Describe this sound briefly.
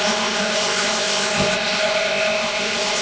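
DJI Phantom 3 Professional quadcopter flying overhead, its four propellers giving a steady buzzing hum that shifts slightly in pitch now and then as it holds and adjusts its position.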